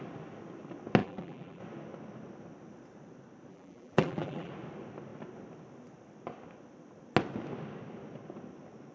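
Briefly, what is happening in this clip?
Aerial fireworks shells bursting.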